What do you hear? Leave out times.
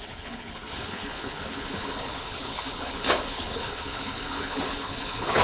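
Kitchen faucet turned on and running steadily into the sink.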